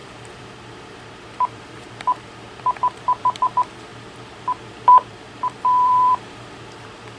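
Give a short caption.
Uniden cordless phone handset's keypad beeping as its keys are pressed: short single-pitch beeps, some spaced out and some in quick runs.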